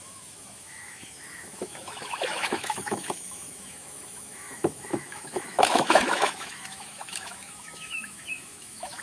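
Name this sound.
water splashing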